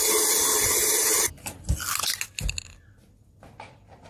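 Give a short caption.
A handheld rotary tool with a small buffing wheel runs steadily while polishing a steel blade.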